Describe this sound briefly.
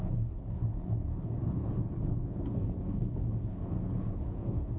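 Cabin sound of a BMW F30 330i's turbocharged 2.0-litre four-cylinder engine under load on a winding uphill drive, its pitch rising and falling with throttle and gear changes over steady road and tyre noise.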